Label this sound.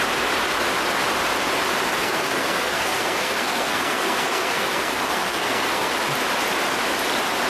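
ambient noise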